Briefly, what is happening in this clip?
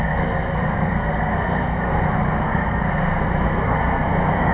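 An engine running steadily, a constant low drone.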